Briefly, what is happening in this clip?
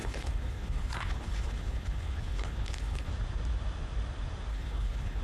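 Pages of a tarot guidebook being leafed through: scattered short paper rustles and soft taps over a steady low hum.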